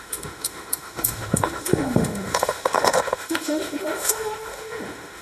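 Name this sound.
dog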